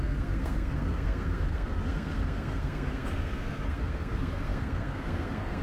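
Steady road traffic: the hum of vehicle engines and tyres on a city street, with a low engine drone underneath.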